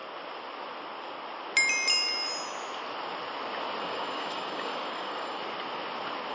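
Steady wash of surf and wind on a rocky shore. About one and a half seconds in, a bright chime of a few quick bell-like notes stepping upward rings out and fades within about a second.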